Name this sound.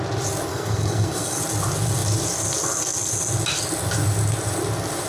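frying food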